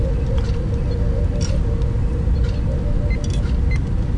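A steady low rumble with a faint steady hum, and over it a few light clicks of a spring-loaded wire stripper biting into and pulling insulation off a thin wire.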